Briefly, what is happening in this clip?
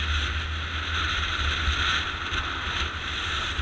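Motorcycle running along a street while riding.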